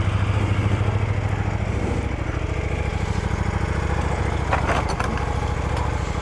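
KTM Duke motorcycle engine idling steadily with a low, even pulsing rumble. A few faint clicks about four and a half seconds in.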